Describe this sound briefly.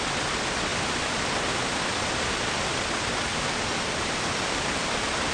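Loud, steady static hiss covering the whole recording, with no words coming through.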